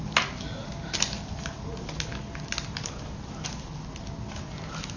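Handling noise from a phone being moved and set in place: scattered sharp clicks and taps, the loudest about half a second in, over a low steady room hum.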